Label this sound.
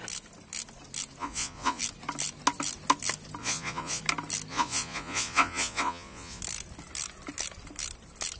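ratchet wrench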